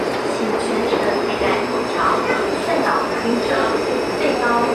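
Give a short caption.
Taipei MRT metro train running, its steady rumble and hiss heard from inside the carriage, with voices over it.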